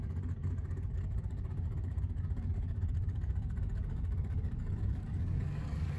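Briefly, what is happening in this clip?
Loud drag race car engines running, with revving.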